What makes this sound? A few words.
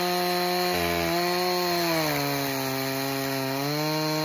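chainsaw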